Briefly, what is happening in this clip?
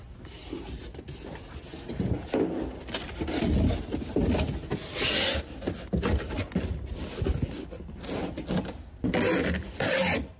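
Flat cardboard boxes being pulled from a shelf, handled and folded into shape.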